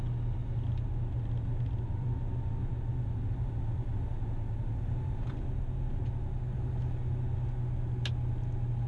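Western Star truck's diesel engine running steadily under way, heard from inside the cab as a heavy, continuous low rumble. A faint whine slowly falls in pitch, and there is a single sharp click about seven and a half seconds in.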